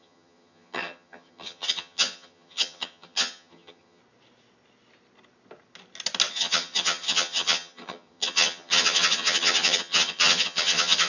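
3D-printed circular sock knitting machine being hand-cranked through a round of knitting: the latch needles clatter up and down through the cams as a run of sharp clicks. A few separate clicks come first, then fast, steady clicking from about five and a half seconds in, with a short break near the end.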